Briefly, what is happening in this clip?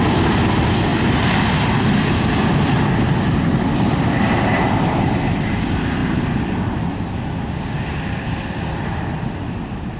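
Airbus A320-232 airliner taking off, its two IAE V2500 turbofan engines at takeoff power making a loud, steady jet roar.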